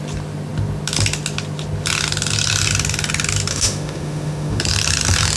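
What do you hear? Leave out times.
Handheld adhesive tape runner drawn along the back of a sheet of paper in a few short strokes, its roller clicking rapidly.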